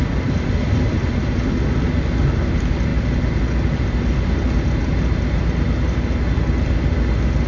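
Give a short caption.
Steady road and engine drone of a car cruising on a highway, heard from inside the cabin: a loud low rumble with tyre noise.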